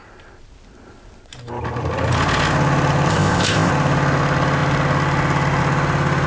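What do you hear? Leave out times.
Two sharp clicks.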